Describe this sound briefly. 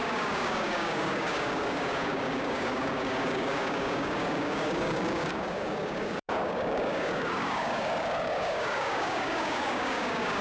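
Loud rushing roar of a missile flying past, its whoosh sweeping down and back up in pitch as it passes.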